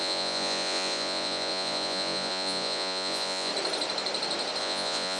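Steady, faint room tone: an even hiss with a thin, high, constant whine, and no distinct events.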